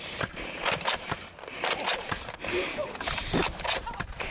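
Irregular knocks and clatters, a few a second, from someone running across a grassy yard with a camera in hand: footfalls and the gear jostling, with breathing heard between them.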